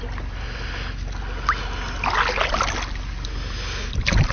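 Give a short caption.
Double-bladed kayak paddle strokes.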